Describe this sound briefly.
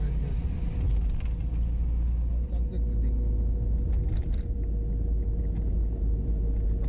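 Loud, steady low rumble of a car on the move, heard from inside the cabin.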